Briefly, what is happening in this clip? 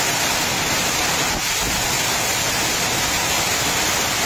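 Typhoon wind and torrential rain in a loud, steady rush, with the gale buffeting the phone's microphone.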